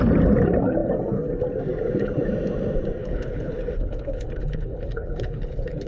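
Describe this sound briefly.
Underwater sound of a scuba diver breathing through a regulator.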